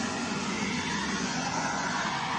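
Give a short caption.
Steady rumble of vehicle traffic.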